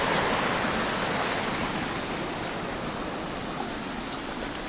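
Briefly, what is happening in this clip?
Water rushing steadily down a narrow stream channel.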